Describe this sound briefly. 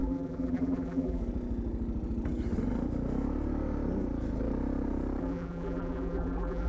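Suzuki DR650's single-cylinder four-stroke engine, fitted with an FMF Power Bomb header and Q4 slip-on exhaust, running under load while being ridden, its pitch rising and falling a few times with the throttle.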